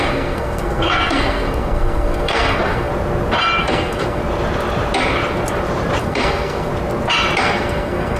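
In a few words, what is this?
metal striking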